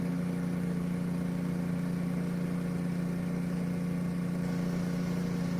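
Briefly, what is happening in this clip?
Engine running at a steady speed, a constant drone.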